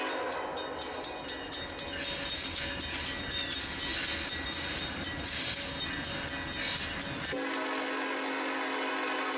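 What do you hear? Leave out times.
A Norfolk Southern diesel locomotive's air horn sounds as a freight train approaches.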